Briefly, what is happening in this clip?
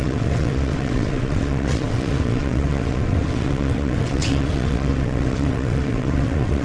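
Steady low mechanical hum with a faint even hiss: the room's background noise.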